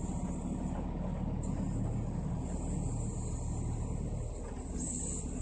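Diesel engine of a Scania 6x6 timber truck running steadily, driving the hydraulic loading crane as it lifts and swings a log, with a brief louder hiss about five seconds in.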